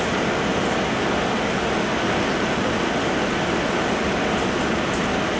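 Steady, even wash of outdoor background noise with no distinct events.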